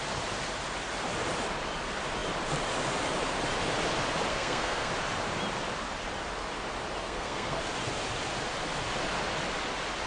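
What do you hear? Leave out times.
Sea surf washing ashore.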